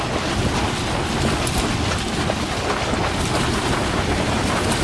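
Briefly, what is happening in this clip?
Large hot spring gurgling constantly, a steady, even rush of bubbling water with no pauses.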